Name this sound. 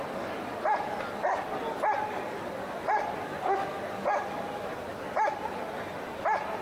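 dog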